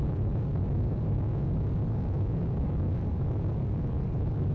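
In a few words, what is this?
jet engine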